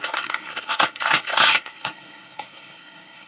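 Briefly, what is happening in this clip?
Handheld plastic dry-fruit cutter chopping cashews and almonds.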